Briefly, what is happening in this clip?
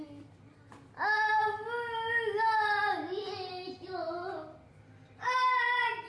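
A toddler girl singing in three long phrases, her high pitch wavering up and down, with short breaks between them.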